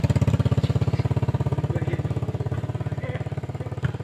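A small engine running with a rapid, even putter, slowly growing fainter. A single sharp knock comes about four seconds in.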